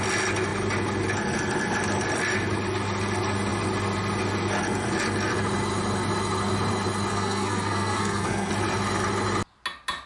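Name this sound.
drill press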